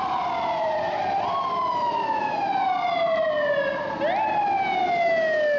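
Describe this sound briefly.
Fire apparatus sirens wailing, their pitch rising quickly and falling slowly again and again, with more than one siren overlapping. Air horn blasts cut in among them.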